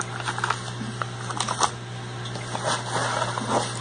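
Crinkling and rustling as a plastic-wrapped rock and shredded paper box filler are handled, in several short clusters of small clicks and rustles over a steady low hum.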